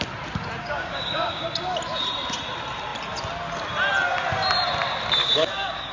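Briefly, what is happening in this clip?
Indoor volleyball play: the ball being served and struck in rallies, sneakers squeaking on the court, and players' voices calling out.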